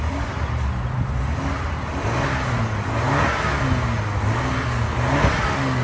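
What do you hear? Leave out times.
Exhaust of a BMW X3 xDrive28i's turbocharged 2.0-litre inline four-cylinder engine, heard from behind the car.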